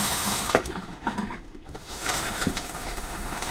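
Water running from an RV bathroom faucet into a plastic sink basin, a steady hiss that drops away for a moment about halfway through and then picks up again.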